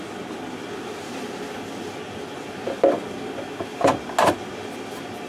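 Plastic filter cover being fitted into the bottom of a Maytag dishwasher tub: three sharp plastic knocks about three, four and four and a half seconds in, over a steady background noise.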